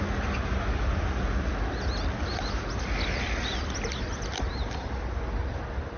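Small birds chirping in a quick series over a steady low rumble, with two sharp clicks about two seconds apart, the second the loudest.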